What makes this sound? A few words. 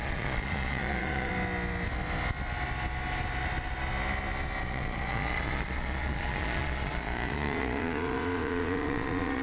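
motorcycle engine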